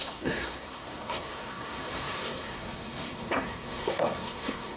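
Handling noise: a few light knocks and clicks scattered among faint rustling, as things are moved about by hand.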